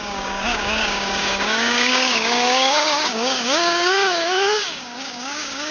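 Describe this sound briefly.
Kyosho DRT radio-controlled truck's GXR18 nitro two-stroke engine, high-pitched, revving up and falling back again and again as the truck is throttled through slides on slush and ice.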